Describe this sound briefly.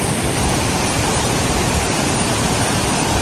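Steady rush of a jungle waterfall and river, the water running brown and muddy.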